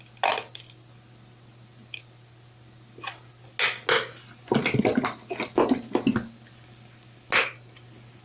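Handling noise from a plastic ketchup squeeze bottle: a few sharp clicks and taps, with a quick run of rapid clicks and crinkles in the middle.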